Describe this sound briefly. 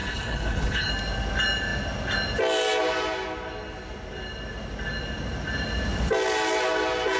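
Norfolk Southern diesel locomotive's air horn sounding for a grade crossing in three long blasts.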